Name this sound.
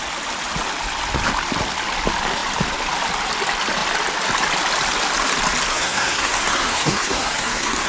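stream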